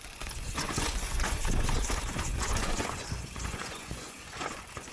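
Mountain bike descending a rooty dirt trail, heard from a handlebar-mounted camera: the tyres rumble over dirt and roots while the bike rattles and knocks over the bumps. It is roughest and loudest for a couple of seconds starting about a second in.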